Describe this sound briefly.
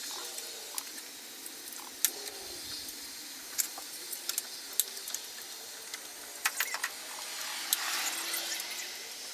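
Scattered small clicks, taps and rattles of hands working on the underside of a car's raised trunk lid, over a steady outdoor background hiss.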